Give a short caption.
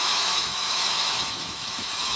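Small portable Powerair air compressor running steadily with a high whine, pumping compressed air through a brake line into a disc brake caliper's bore to force the piston out.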